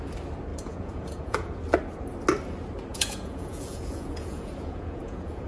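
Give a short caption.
A few short clicks and knocks as a lid is fitted and snapped onto an insulated tumbler.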